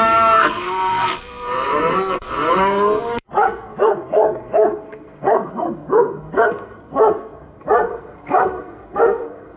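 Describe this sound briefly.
A string of different animal calls edited one after another.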